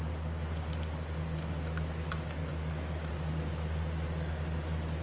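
Steady low mechanical hum, with a few faint clicks of a hand can opener being worked on a tuna can that it fails to open.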